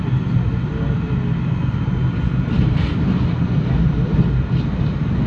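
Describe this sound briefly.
Steady rumble of a passenger train heard from inside the car as it runs along the track, with a few short clicks and rattles.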